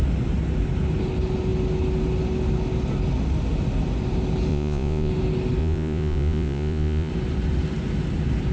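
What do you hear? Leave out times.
Inside an airliner cabin during taxi: the jet engines run at low taxi power as a steady low rumble with a steady hum, not rising.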